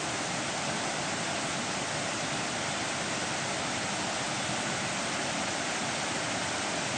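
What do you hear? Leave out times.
Wood fire crackling, with a low rumble and many sharp pops.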